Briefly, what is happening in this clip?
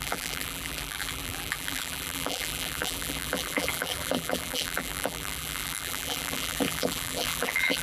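Red curry paste sizzling in hot oil in a steel wok.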